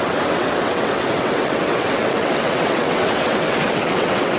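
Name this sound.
waterfall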